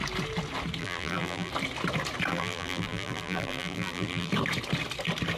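Water pouring from a plastic bottle into a basin of foamy soap mixture, splashing and trickling unevenly as it goes in.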